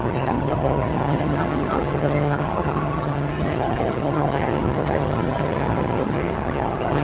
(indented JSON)
{
  "title": "Linjiang Park., Da’an Dist., Taipei City - in the Park",
  "date": "2012-02-13 20:09:00",
  "description": "Park at night, Traffic noise, in the Park, A group of middle-aged women are practicing dancing\nSony Hi-MD MZ-RH1 + Sony ECM-MS907",
  "latitude": "25.03",
  "longitude": "121.56",
  "altitude": "21",
  "timezone": "Asia/Taipei"
}